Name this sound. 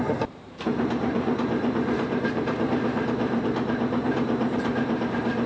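band saw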